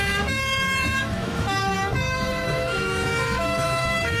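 Two-tone sirens of several fire trucks in a convoy sounding together, their steady high and low notes stepping back and forth about every half second and overlapping out of step with each other.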